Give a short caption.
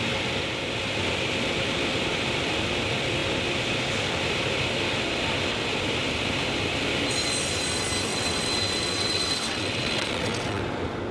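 Table saw cutting a sheet of King Color Core, a three-layer HDPE plastic, with a high whine over the steady noise.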